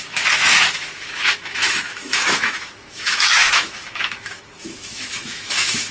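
Stiff brown paper pattern rustling as it is picked up and handled over the fabric, in a series of short rustles, the loudest about three and a half seconds in.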